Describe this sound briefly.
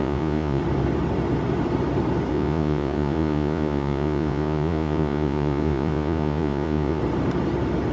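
Steady low rumble of a vehicle engine running without change, with a faint even hum.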